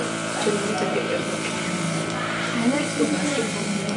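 A steady electrical buzz, with faint, indistinct voices talking quietly over it.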